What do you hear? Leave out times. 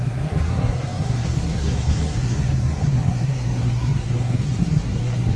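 Street traffic: a steady low engine rumble.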